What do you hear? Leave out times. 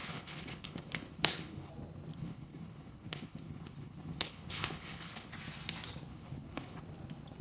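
Wood fire crackling in a fireplace: irregular sharp pops and snaps from the burning logs.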